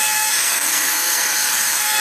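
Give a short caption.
CNC wood router spindle running at high speed while its bit carves a relief pattern into a hardwood panel: a steady high-pitched whine over the hiss of the cut.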